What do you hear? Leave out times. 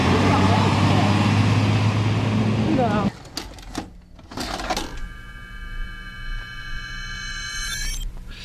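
A school bus's diesel engine running, with faint voices, on the soundtrack of an old home videotape.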